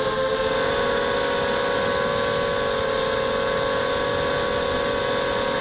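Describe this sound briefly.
ZMR-frame FPV quadcopter's brushless motors and propellers whining steadily, picked up by the onboard camera, as several steady tones over a hiss.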